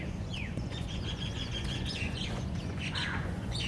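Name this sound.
bird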